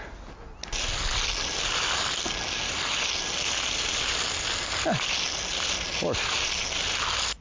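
Garden hose nozzle spraying a jet of water: a steady hiss that starts suddenly about half a second in and cuts off just before the end.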